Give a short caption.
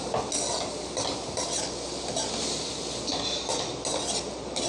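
Steel spoon stirring and scraping cauliflower around a kadai, clinking against the pan at irregular moments, over a steady sizzle from the spiced cauliflower frying in hot oil just wetted with a little water.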